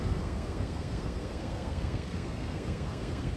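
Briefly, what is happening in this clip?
Wind buffeting the microphone as a steady low rumble, over the constant wash of ocean surf breaking on the beach.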